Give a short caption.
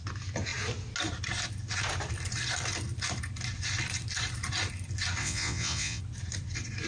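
Small metal lamp-socket parts clicking and clinking as they are handled and worked on by hand in a wooden jig: irregular sharp clicks and light metallic taps.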